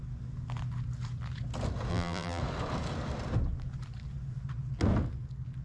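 Small boat on its wheeled transport cart being pushed: a stretch of rough rolling, scraping noise in the middle and a single sharp thunk about five seconds in, over a steady low hum.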